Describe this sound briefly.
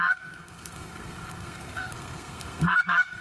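Canada geese honking.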